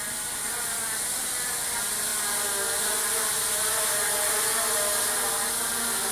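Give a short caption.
Hubsan H501S quadcopter drone buzzing in flight.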